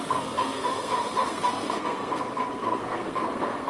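Steady background hiss with faint short blips repeating about three times a second.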